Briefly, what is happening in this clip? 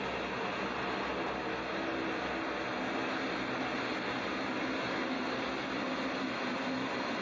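Boeing 737-800's twin CFM56-7B turbofan engines running at takeoff thrust as the jet climbs away after liftoff, a steady, unbroken jet noise.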